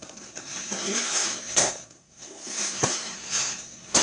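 Groceries being handled: rustling and crinkling of plastic bags and packaging, with two sharp knocks about two and three seconds in.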